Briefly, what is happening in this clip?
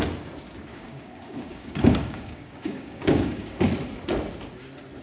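Bodies landing on tatami mats as aikido attackers are thrown and take breakfalls: about seven sharp thuds and slaps at irregular intervals.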